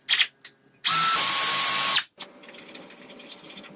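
A couple of clicks, then a cordless drill's motor runs for about a second with a steady whine that steps down slightly in pitch, and stops abruptly.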